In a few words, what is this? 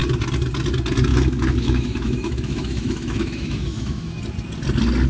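car engine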